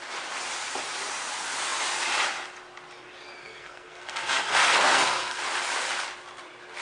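Large plastic bag rustling as it is carried in, with a loud crinkle about four and a half seconds in as it is set down.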